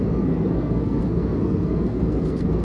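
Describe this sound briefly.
Jet airliner cabin noise at cruise, heard from a window seat: a steady, unbroken low rumble and rush of engines and airflow.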